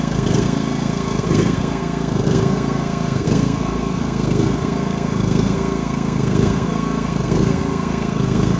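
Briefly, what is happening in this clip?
A small engine running steadily.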